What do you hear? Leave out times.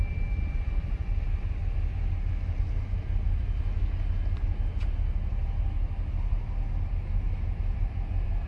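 Steady low rumble of a large container ship's engines as it moves out through the harbour, with faint steady tones above the rumble.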